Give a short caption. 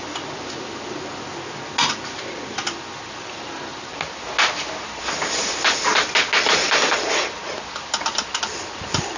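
Typing on a laptop keyboard: a few single sharp key clicks.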